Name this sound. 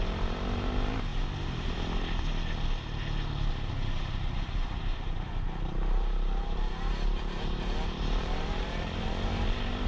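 dirt bike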